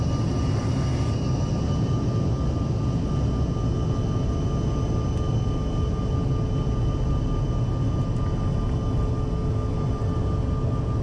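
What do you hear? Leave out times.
Inside the cabin of a Bombardier CRJ-900, its rear-mounted GE CF34 turbofans spool up to takeoff thrust.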